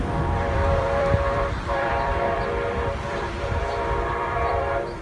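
Locomotive air horn of an approaching, still out-of-sight train, sounding a chord of several tones: a shorter blast, then a longer one. Wind rumbles on the microphone underneath.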